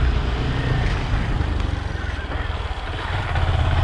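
Small motorcycle engine running while ridden with three people aboard, a low steady drone that eases off in the middle and picks up again near the end, with wind rushing over the microphone.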